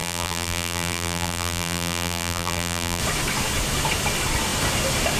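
Stir-frying in a carbon-steel wok over a commercial gas wok burner: a steady rushing burner noise with food sizzling and a few light clicks of a metal ladle against the wok. It gets a little louder about three seconds in.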